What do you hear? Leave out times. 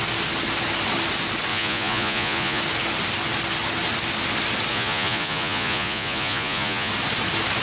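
Steady rain falling, a continuous hiss dotted with fine drop ticks.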